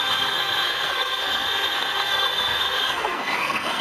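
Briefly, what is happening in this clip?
Battery-powered RC car's electric motor and gears whining steadily at a high pitch, very close, heard from a camera taped to the car.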